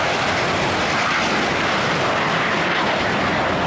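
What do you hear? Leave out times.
Steady jet noise from Red Arrows BAE Hawk T1 jets, with Adour turbofan engines, flying past in close formation.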